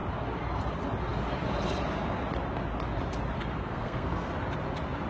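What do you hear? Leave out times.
Steady outdoor background noise, a low rumble and hiss like distant traffic, with a few faint light ticks scattered through it.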